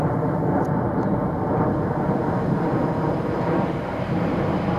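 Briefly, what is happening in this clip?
TasRail TR-class diesel-electric locomotives hauling a loaded log train, their engines giving a steady drone with several layered tones.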